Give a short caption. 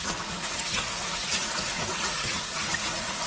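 Kitchen tap running into a stainless-steel sink while raw chicken drumettes are rinsed by hand in a steel bowl and colander, with scattered splashes and knocks.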